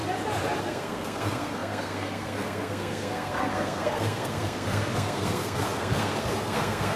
Berlin, Kreuzberg, Bergmannstraße - Marheineke-Halle
walking along various shops, stalls and imbisses at the Marheineke-Halle. distinct hum of ventilation units fills the main area of the hall. clutter of plates, shop assistants offering goods, warping purchased items, encouraging customers to take a look at their products.